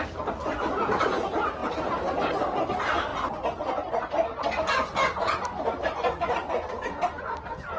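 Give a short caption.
A flock of chickens clucking continuously, many short calls overlapping.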